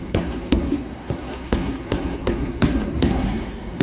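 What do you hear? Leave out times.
Chalk on a blackboard.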